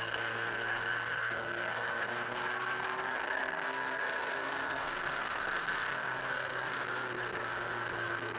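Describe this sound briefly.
Motorcycle engine running steadily under way, heard close up from the bike itself over road and wind noise. Its pitch drifts slowly up and down with the throttle.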